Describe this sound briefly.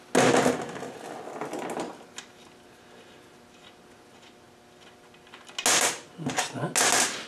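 A cordless drill/driver running in short bursts on a bolt in an aluminium gearbox case.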